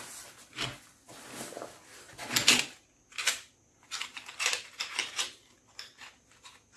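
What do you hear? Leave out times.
Rustling of a folding camp chair's nylon fabric seat being unrolled and handled, mixed with light clacks and clinks of its lightweight metal pole sections knocking together and being pushed into the plastic hub. There are a few sharp clicks.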